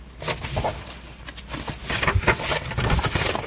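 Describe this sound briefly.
Paper pages of a printed instruction booklet being handled.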